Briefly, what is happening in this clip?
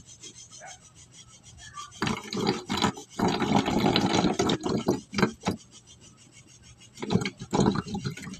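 Water being poured from a ceramic bowl into a plastic spray bottle, a splashing trickle in two spells.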